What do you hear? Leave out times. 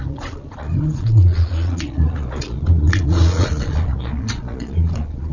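Chewing and mouth smacking of people eating rice and salad by hand, with many short, irregular wet clicks.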